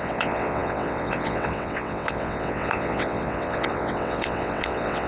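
A piece of metal being struck by hand: about eight sharp, short metallic clinks at uneven intervals, over a steady high chorus of insects.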